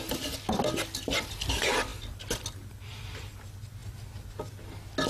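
Wooden spatula stirring rice in a cooking pot, scraping and knocking against the pot with a few sharp knocks, loudest near the end.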